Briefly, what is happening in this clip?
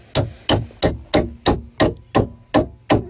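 Hammer driving copper nails into the timbers of a wooden boat's beam shelf.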